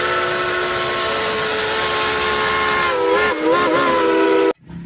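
Steam locomotive whistle blowing one long chord over hissing steam. The pitch wavers and bends near the end, then the sound cuts off suddenly.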